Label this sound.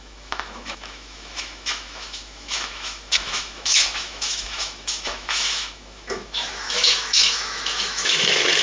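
water tap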